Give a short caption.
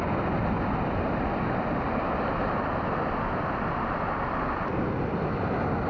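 Ocean surf breaking and washing over a rocky reef shore, a steady rush of water with wind buffeting the microphone.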